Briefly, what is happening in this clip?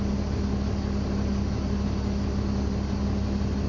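Caterpillar C13 ACERT diesel engine of a 2009 NABI 416.15 transit bus, heard from inside the passenger cabin, running with a steady drone and a steady hum.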